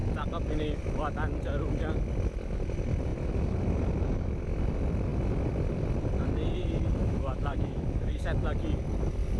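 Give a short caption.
Honda Megapro single-cylinder motorcycle engine running as the bike is ridden, under heavy wind rumble on the microphone, its tone rising and falling a little with the throttle. The carburettor's needle setting is still being tuned, and the rider judges the mid-range still too lean.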